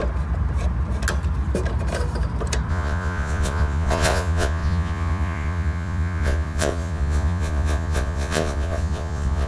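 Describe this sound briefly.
Scattered clicks and taps of a screwdriver and wires against the metal terminals and box of a pool pump timer as terminal screws are loosened and wires fitted.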